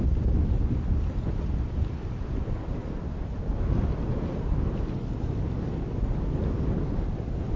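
Strong wind buffeting the microphone with an uneven low rumble beside choppy open water, the wash of small waves mixed in underneath.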